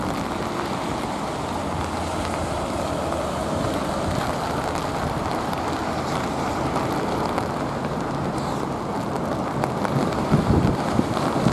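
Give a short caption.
Airbus A380's jet engines rumbling as it rolls out on a wet runway after landing, mixed with rain and strong gusts of wind buffeting the microphone.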